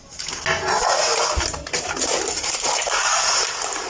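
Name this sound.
paper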